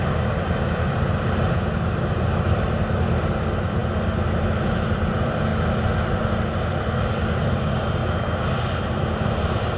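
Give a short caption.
Claas Lexion 770 combine harvester running steadily under working load as it cuts and threshes wheat: a continuous engine and machinery drone at an even level.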